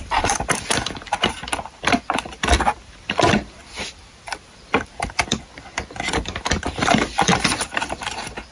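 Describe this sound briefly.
Handling noises.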